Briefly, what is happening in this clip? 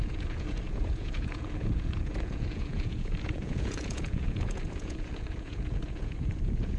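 Mountain bike rolling fast down a rough gravel track: wind buffeting the GoPro's microphone, with the tyres crunching over loose stones and the bike rattling and clattering over the bumps.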